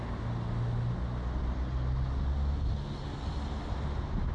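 Wind buffeting the microphone over road traffic noise, with a steady low engine hum that eases off about two and a half seconds in.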